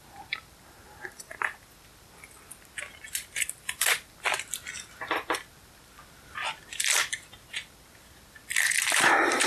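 Plastic shrink wrap being torn and peeled off a deck of cards: scattered crackles and a few sharp crinkles, then a dense stretch of crinkling near the end.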